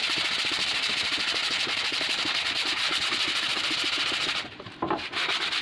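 Steady sanding on a 3/4-inch plywood shelf piece, which stops a little before five seconds in, followed by a few light rubs and knocks.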